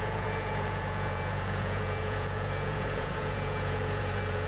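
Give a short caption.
Diesel engines of a mini excavator and a Cat 216 skid steer running steadily under work.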